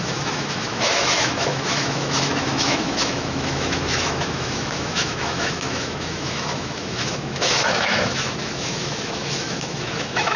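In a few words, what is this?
aerosol spray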